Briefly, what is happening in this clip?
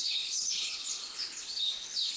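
Many small birds chirping together in a dense chorus of quick, high, overlapping chirps that rise and fall in loudness.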